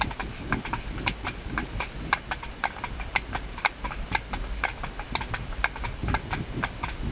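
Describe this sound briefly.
A pony's hooves clip-clopping on a wet tarmac lane: a quick, uneven run of sharp clicks.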